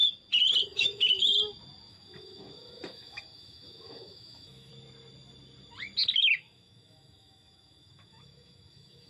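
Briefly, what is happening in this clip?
Sooty-headed bulbul (kutilang) singing.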